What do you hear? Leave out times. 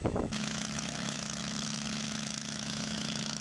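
Small compact tractor's engine running with its rear rotary tiller working the soil.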